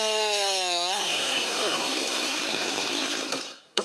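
Chainsaw ripping a felled log lengthwise along a nailed-on guide board to square it into a 6x6 beam. Its engine note rises slightly, then drops about a second in and fades as the cutting noise carries on. A sharp knock comes near the end.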